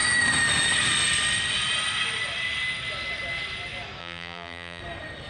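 Audi S1 Hoonitron's electric drivetrain giving a high whine under acceleration, its pitch having just risen and now holding nearly steady, fading as the car pulls away.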